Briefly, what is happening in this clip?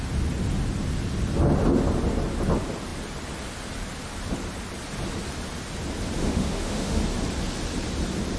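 Thunderstorm: steady heavy rain with rolling thunder.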